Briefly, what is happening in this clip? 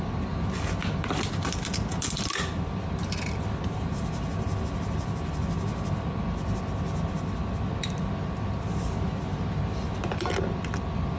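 Seasoning shakers being handled while a steak is seasoned.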